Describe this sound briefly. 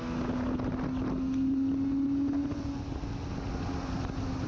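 Suzuki GT750's water-cooled two-stroke three-cylinder engine running under way.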